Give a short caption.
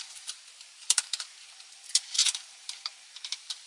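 Small hand tools, a screwdriver and pliers, clicking and tapping against the plastic case and mechanism of a Philips N2234 cassette recorder: scattered light ticks, with a few sharper clicks.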